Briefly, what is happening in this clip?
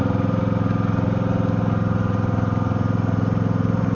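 Small engine of a FORT Alien HY 5.2 tracked mini dumper running steadily as the machine is driven.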